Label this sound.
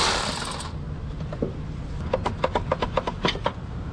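power tool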